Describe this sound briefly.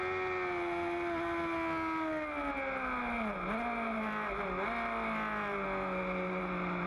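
Sport motorcycle engine at high revs, heard from on board over steady wind rush.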